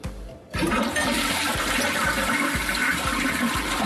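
Briggs Vacuity 4400 vacuum-assist toilet flushing: a sudden loud rush of water begins under a second in and keeps going. The flush works properly again, a sign that the newly replaced tank seals are holding the vacuum chamber's charge.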